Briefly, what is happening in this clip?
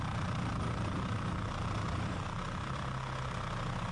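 Cordless power saw cutting through a steel coupling on a 1-inch gas pipe, running steadily.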